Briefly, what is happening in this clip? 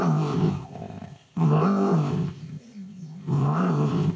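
Lions and an elephant roaring in a confrontation.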